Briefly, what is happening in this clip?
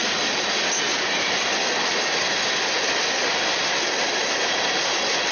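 Long freight train of loaded rock hoppers and gondolas rolling past: a steady, loud rolling noise of steel wheels on rail, with a faint thin squeal held steady over it.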